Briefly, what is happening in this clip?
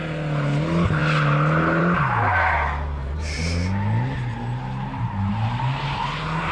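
Autotest car's engine revving hard and dropping back again and again as it is driven through tight turns, with tyres squealing in long stretches.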